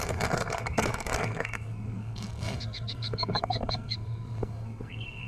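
Light handling clicks and rustles in the first two seconds, then a bird calling: a quick run of about eight short high notes, and near the end two rising call notes with a brief held whistle.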